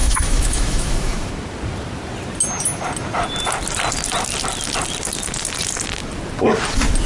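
A dog barking and whimpering.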